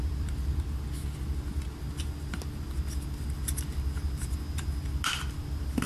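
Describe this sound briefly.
Plastic end cap of a paint roller being twisted and pried off by hand, giving sharp plastic clicks.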